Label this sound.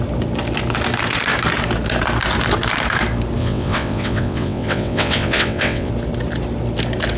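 plastic packet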